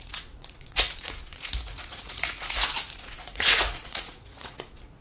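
A foil trading-card pack wrapper being torn open and crinkled by hand: a run of irregular crackles and rustles, with a sharp crackle about a second in and the loudest crinkling past the middle.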